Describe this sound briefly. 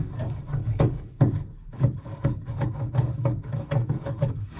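Irregular clicks, knocks and scraping from hand work with a screwdriver, backing out the angled screw that holds a car's window crank handle and working the handle loose, over a steady low hum.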